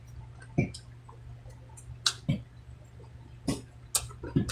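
A person eating with her hands, close to the microphone: scattered sharp mouth clicks and smacks while chewing, with fingers picking at food on a plate, about seven clicks in all, over a faint steady low hum.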